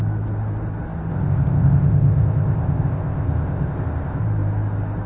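Steady low engine drone and road noise heard inside a car cruising at highway speed. It eases off briefly just before a second in, then builds again.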